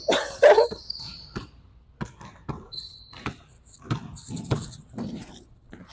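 Basketball dribbled on a hardwood gym floor: a string of about nine irregular bounces. A short laugh near the start.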